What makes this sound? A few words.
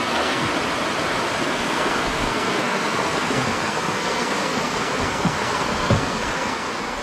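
fish splashing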